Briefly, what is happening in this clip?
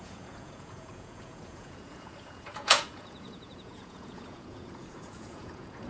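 A spoon pressing soaked tea leaves in a metal mesh tea strainer over a glass measuring cup, with soft scraping and handling sounds.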